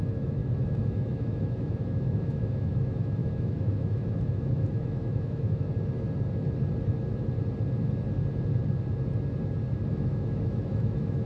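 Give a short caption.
Jet engine noise heard inside an airliner's cabin during the climb: a steady deep rumble with a faint steady whine above it.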